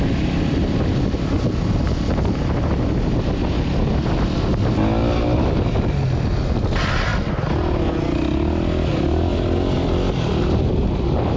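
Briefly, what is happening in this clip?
Yamaha WR250R's single-cylinder four-stroke engine under way, its revs rising and falling several times as the rider works the throttle, over heavy wind rush on the helmet camera.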